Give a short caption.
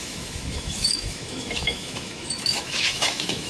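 Light handling noise of a metal tube with bronze bushes in its ends being held and turned by hand.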